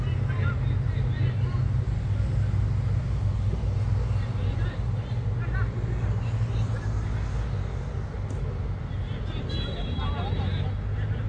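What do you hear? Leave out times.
Outdoor football-pitch ambience.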